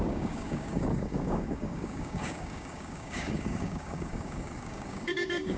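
Road traffic passing, with a car horn sounding a short beep near the end.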